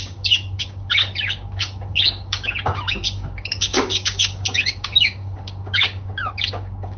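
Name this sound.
budgerigar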